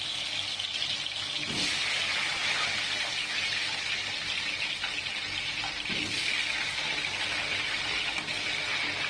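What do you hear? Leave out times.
Potato cubes in hot cooking oil in a wok, set off all at once into a loud, steady deep-frying sizzle.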